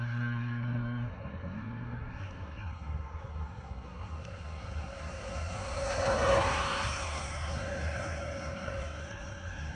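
A 64 mm electric ducted fan in a foam RC F-117 jet, whining steadily in flight as the plane makes a low pass. The rush swells to its loudest about six and a half seconds in, the pitch dips slightly as it goes by, then it fades.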